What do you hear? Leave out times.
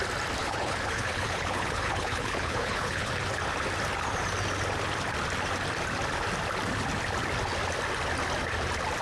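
Shallow rocky creek trickling steadily over stones, with faint scattered splashy ticks.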